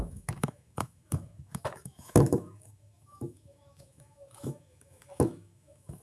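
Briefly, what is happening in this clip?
Handling noise from a phone being moved about and set up for filming: a string of irregular knocks and thumps.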